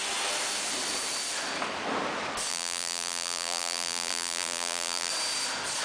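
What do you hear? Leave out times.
Steady hissing machine noise, like a running power tool or compressed air.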